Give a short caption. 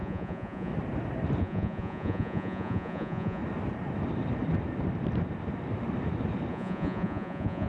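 Wind buffeting the microphone over the low, steady rumble of a British Airways Airbus A380's Rolls-Royce Trent 970 jet engines as the airliner taxis, with a faint steady whine.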